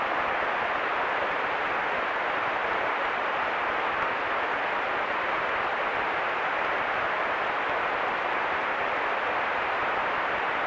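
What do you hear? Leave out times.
A black bear walking over dry leaves and rocks, with scattered rustles and a few sharp crunches.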